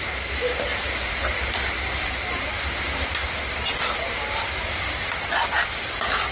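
Two metal spatulas clanking and scraping against a steel wok while rice vermicelli noodles are tossed, in scattered separate strikes that come more often and louder in the second half.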